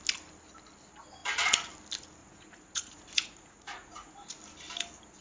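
Mouth noises of a person chewing food close to the microphone: scattered short wet clicks and lip smacks, with a louder cluster about one and a half seconds in.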